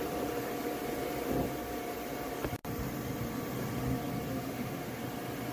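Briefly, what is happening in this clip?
Flashforge Adventurer 5M Pro 3D printer running a print: a steady hum of cooling fans and the whine of stepper motors as the print head moves, with short louder moves now and then.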